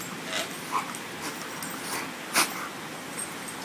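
Two dogs play-fighting, with a few short, sharp mouth and breath noises as one mouths the other. The loudest comes a little past halfway.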